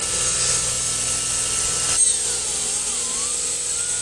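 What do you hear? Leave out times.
Workshop power tools running, in several short clips cut one after another, each with its own steady machine noise and whine.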